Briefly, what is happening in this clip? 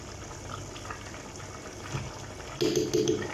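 A large aluminium pot of fumbwa stew bubbling at a simmer.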